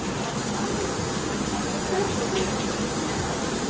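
Shower water running in a steady, even rush.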